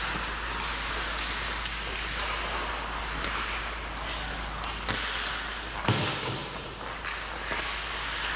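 Hockey game play on a rink: a steady wash of noise with a few short knocks, and one loud thud about two-thirds of the way through.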